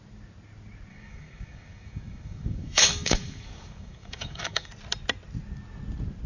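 A regulated .25 FX Wildcat MK2 PCP air rifle fires one sharp shot, followed about a third of a second later by a second, weaker crack. About a second and a half later come four light clicks as the side lever is cycled to chamber the next pellet.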